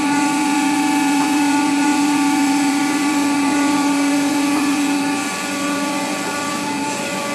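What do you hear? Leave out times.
Delta TP 750/500 surface grinder running without cutting.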